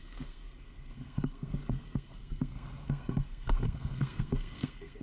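Snowboard sliding over packed snow: the board scraping and chattering, with irregular knocks and clatter over a steady low rumble.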